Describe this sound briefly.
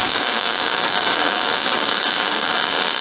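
MIG welding arc from an Everlast iMig 200 laying a bead on steel: a steady crackling hiss that starts abruptly.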